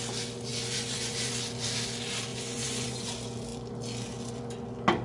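Baghrir batter hissing and scraping as it is poured from a ladle into a hot nonstick frying pan and spread with the ladle. The hiss eases after about four seconds, and a single sharp tap of metal on the pan comes near the end.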